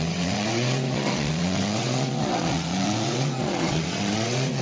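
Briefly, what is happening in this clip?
Ram 1500's Hemi V8 revving hard through a burnout with its rear tyres spinning in smoke.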